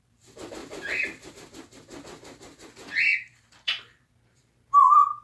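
African grey parrot vocalising: a rapid stuttering, rattly run of sounds with short whistle notes over it, then a single smacking click, then one short loud whistle near the end.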